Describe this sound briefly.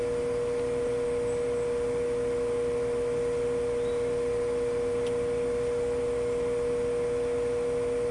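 Egg incubator's fan motor running with a steady hum on one strong pitch.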